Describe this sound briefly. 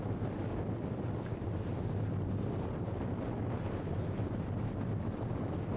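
Wind buffeting the microphone over the rush and splash of water along the hull of a sailboat under way in choppy water.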